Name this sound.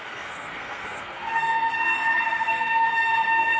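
train horn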